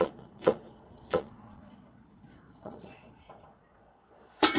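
A kitchen knife chopping on a cutting board: three sharp strokes in the first second and a half, then a pause. A short, loud clatter near the end.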